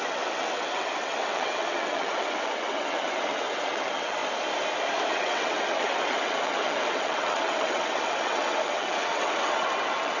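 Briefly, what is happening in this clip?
Empty iron ore gondola wagons of a freight train rolling past close by: a loud, steady noise of steel wheels running on the rails.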